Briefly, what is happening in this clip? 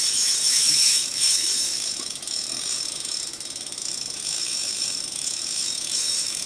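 Spinning reel on an ice-fishing rod giving a fast, even ratcheting whir while a hooked fish is fought.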